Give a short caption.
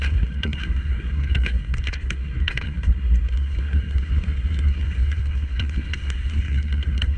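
Steady low rumble of a car driving on wet streets, heard through a GoPro mounted on its hood, with frequent sharp ticks of raindrops striking the camera.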